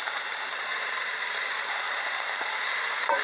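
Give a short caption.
Cut bacon sizzling in a hot cast iron Dutch oven, a steady high hiss.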